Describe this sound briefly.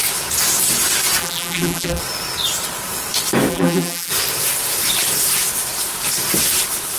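Bread dough being handled on a floured worktop: scattered soft knocks and rustles.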